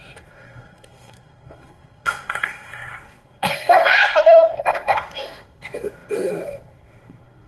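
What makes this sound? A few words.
laughter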